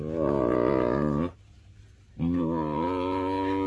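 Tiger vocalizing in two long, low, drawn-out calls, answering a greeting while being stroked. The first lasts about a second and a half; the second starts after a short pause and runs on.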